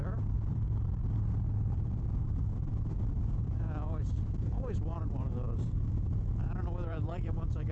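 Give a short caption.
Harley-Davidson Dyna Street Bob's Twin Cam 103 V-twin running steadily at highway cruising speed, a constant low drone, with a man's voice talking over it at intervals.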